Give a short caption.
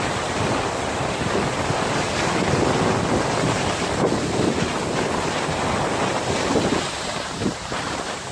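Steady rushing noise of wind on the microphone while skiing, mixed with the hiss of skis sliding over snow.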